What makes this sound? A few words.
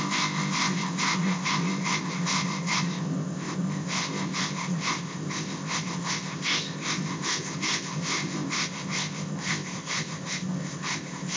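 food preparation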